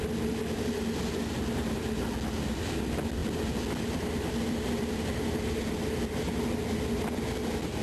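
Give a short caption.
Diesel locomotive running steadily under way, heard from inside its cab: a constant engine drone over the rumble of the wheels on the rails.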